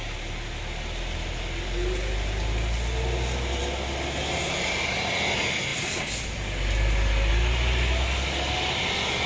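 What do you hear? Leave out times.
Articulated truck's engine and road noise heard inside the cab as it drives off, with a heavy low rumble that swells and eases several times and an engine note that rises repeatedly as it pulls away.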